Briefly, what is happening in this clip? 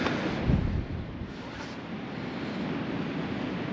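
Wind buffeting the microphone.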